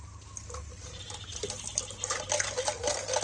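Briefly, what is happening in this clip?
Two baby macaques making faint, brief calls and scuffling about, with scattered small clicks over a steady low hum.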